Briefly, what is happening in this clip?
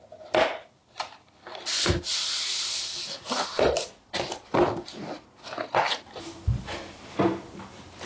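Handling sounds.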